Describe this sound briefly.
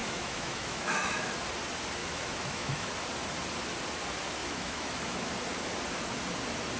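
Steady, even hiss of rain.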